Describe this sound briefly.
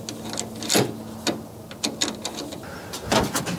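Irregular light clicks and taps from a hood bug deflector and its mounting clips being handled and fitted against a pickup's hood.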